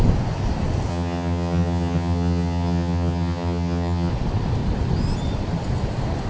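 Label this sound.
wind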